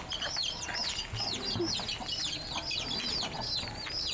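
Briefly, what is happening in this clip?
Chickens clucking around a coop.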